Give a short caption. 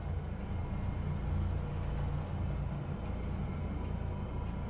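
Challenger OP orbital floor machine running steadily, its motor giving a low hum as it scrubs carpet with a microfiber bonnet.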